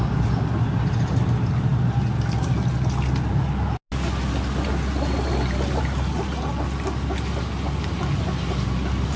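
Liquid sloshing and trickling as grated coconut is squeezed by hand in water to make coconut milk, then coconut milk and pulp are poured into a wire mesh strainer and dribble through into a pot. The sound cuts out briefly about four seconds in.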